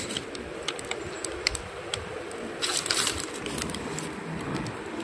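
Crinkling and rustling of a sandwich's paper wrapper being handled: a run of small crackles, busiest about two and a half seconds in.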